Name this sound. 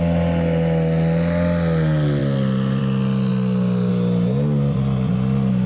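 rally car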